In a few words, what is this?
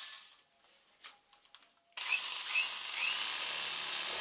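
power drill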